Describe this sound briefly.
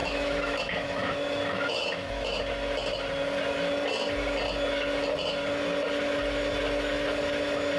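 Electric hand mixer running steadily as its beaters cream butter in a mixing bowl, with the beaters knocking and scraping against the bowl.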